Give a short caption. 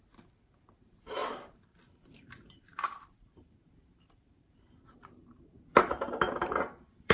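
Eggs being cracked on a glass mixing bowl, two in turn.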